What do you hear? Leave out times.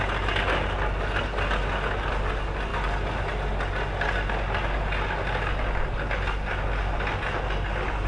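Steam locomotive standing in the station with steam rising from it.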